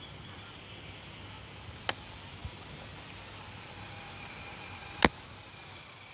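Small electric RC rock-crawler truck driving on asphalt: a faint motor whine over a steady hiss, with two sharp clicks about three seconds apart.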